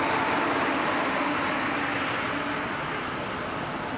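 Regional passenger train hauled by a DB class 143 electric locomotive rolling past, a steady rumble of wheels on rails with a faint whine, slowly fading as it moves away.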